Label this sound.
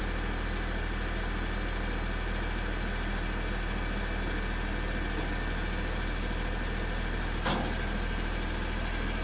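tractor engine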